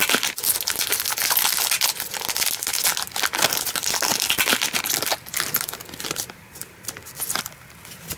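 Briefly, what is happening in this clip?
Foil trading-card pack being torn open and crinkled by hand.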